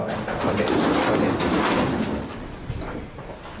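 Scuffling and light rattling as a chinchilla is caught and lifted out of a wire-mesh cage, dying away over the last second or so.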